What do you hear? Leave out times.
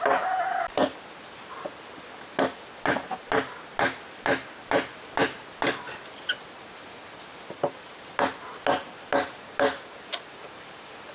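Wooden mallet striking a chisel, driving it into a timber beam.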